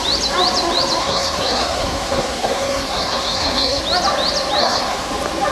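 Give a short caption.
Russian hounds baying in the distance on the chase, a run of drawn-out howling notes coming in several stretches.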